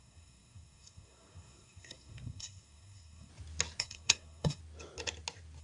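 Plastic LEGO pieces clicking and snapping as fingers pull off and press on small plates of the model. A scatter of sharp clicks, one about two and a half seconds in and a quick cluster between about four and five and a half seconds in.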